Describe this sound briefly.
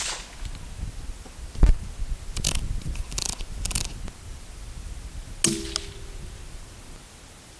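Rifle shots at rabbits.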